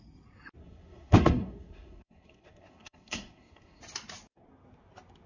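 A sharp clunk about a second in, then a few lighter clicks and taps as a screwdriver works the screws in the metal case of an Audi A6 3G head unit.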